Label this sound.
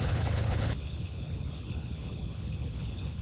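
car engine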